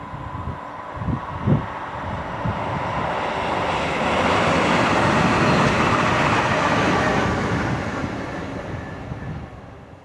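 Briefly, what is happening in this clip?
London Midland Class 350 electric multiple unit approaching and passing below at speed: a faint rising whine.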